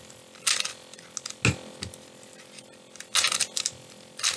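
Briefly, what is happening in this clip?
Plastic 3x3 Rubik's cube being turned by hand: about six sharp clicks and clacks of its layers, spaced irregularly.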